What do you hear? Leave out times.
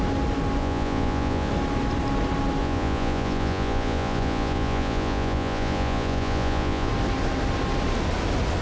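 Wind rushing over a camera carried on a small aircraft in flight, with the steady whine of its motor underneath.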